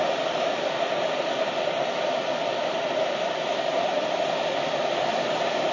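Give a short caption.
Handheld gas torch burning steadily, its flame held on an aluminum joint to keep a braze puddle molten.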